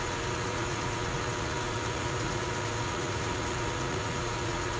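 Steady hum of a neon-tube bombarding setup: the bombarder's high-voltage transformer humming as it holds an arc through the tube during the impurity burn-off, with the vacuum pump running. The sound stays even, with no starts or stops.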